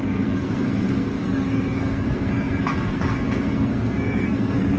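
SM42 shunting diesel locomotive running with a steady hum while it moves passenger coaches along the platform, with a single light click about three seconds in.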